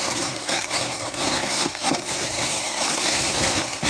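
Thin clear plastic bag crinkling as hands pull it open and off a shoe in a shoebox, with one louder crackle about two seconds in.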